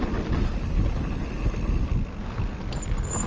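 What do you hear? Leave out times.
Mountain bike riding a dirt singletrack trail.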